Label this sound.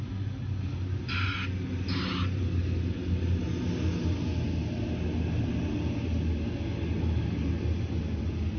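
train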